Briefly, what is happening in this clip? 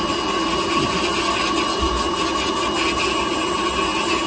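Podiatry rotary nail drill running at a steady, even pitch, its burr grinding down a toenail.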